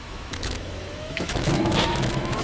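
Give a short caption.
An emergency vehicle's siren wailing, sweeping slowly up and down in pitch, heard from inside a car.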